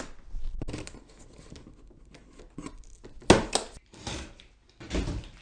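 Plastic strapping bands on a cardboard shipping box being cut, with sharp snaps in the first second. Then a box cutter slits the packing tape along the lid seam in a few cutting, tearing strokes.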